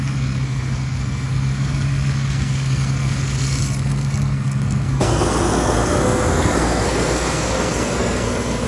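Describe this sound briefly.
Holmer self-propelled sugar beet harvester at work: a steady diesel engine drone mixed with the noise of its lifting and conveying gear.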